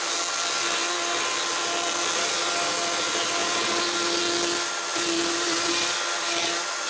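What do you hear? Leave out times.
Yardworks 48-volt battery chainsaw with a dull chain running and cutting through a dry dead limb.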